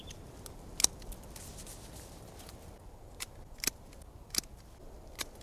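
Hand pruning shears snipping through park rose shoots: about six faint, sharp snips at uneven intervals.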